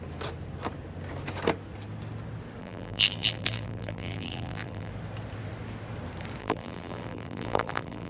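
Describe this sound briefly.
Cardboard box being opened and handled: scattered scrapes, rustles and knocks of cardboard flaps, over a low steady hum.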